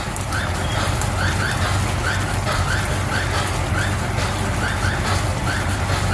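Thick sauce simmering around pork steaks in a nonstick skillet: bubbles pop with short rising blips a couple of times a second, over light crackling and a steady low hum.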